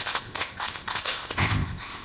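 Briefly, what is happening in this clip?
Plastic 3x3 Rubik's cube being turned fast by hand: dense runs of rapid clicking as the layers rotate, broken by short pauses, over a faint low hum.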